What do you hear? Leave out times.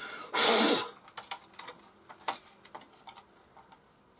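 Scattered small clicks and taps of fingers working parts and wire connectors on an Amiga A500 motherboard.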